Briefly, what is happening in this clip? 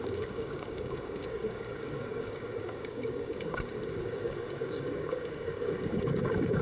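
Scuba breathing underwater through a regulator.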